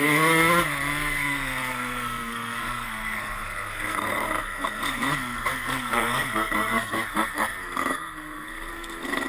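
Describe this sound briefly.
Dirt bike engine heard from on the bike while riding, its pitch climbing again and again as the throttle is opened and dropping between gears.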